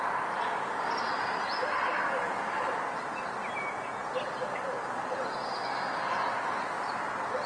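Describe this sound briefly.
Summer-morning room ambience: birds outside chirping and giving short rapid trills several times, with short low calls repeating, over a steady background hush.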